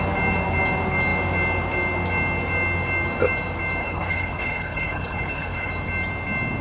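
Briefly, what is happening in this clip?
Approaching Amtrak train's multi-chime Nathan K5LA air horn sounding several separate blasts from a distance.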